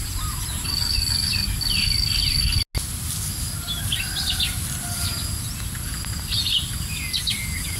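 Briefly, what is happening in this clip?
Rural field ambience.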